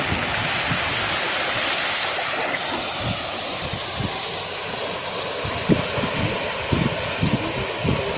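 Shallow mountain river running over rocks: a steady rush of water with scattered small low splashes, cutting off suddenly near the end.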